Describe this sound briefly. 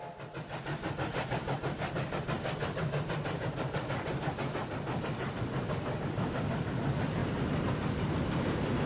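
Two Victorian Railways K-class 2-8-0 steam locomotives working hard as they pass, with a fast, even beat of exhaust chuffs.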